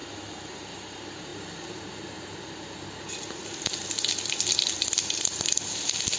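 Cumin seeds tipped into hot oil in a steel wok, sizzling and crackling. Before that there is only a steady low hiss; the crackling starts about three seconds in and keeps going.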